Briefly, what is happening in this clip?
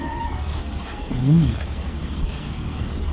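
Crickets or similar insects trilling steadily in the background as a high, faintly pulsing chirr.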